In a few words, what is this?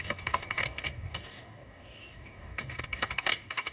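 bamboo rod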